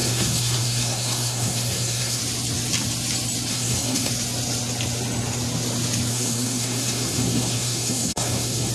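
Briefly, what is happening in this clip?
Steady low hum and hiss of room noise, with a few light taps and scuffles from a miniature pinscher puppy and a cat tussling on a hard floor.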